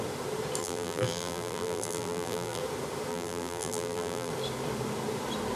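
Computer mouse clicks, several quick press-and-release pairs, with one duller soft knock about half a second in, over a faint steady hum.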